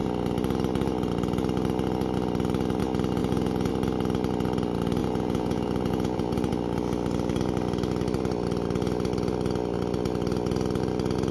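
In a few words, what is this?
chainsaw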